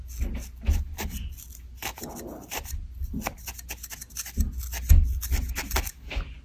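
A barbed felting needle stabbing repeatedly into wool, tacking a wisp of white wool onto a felted wool body: a quick, uneven run of short pokes with a low rumble of handling underneath.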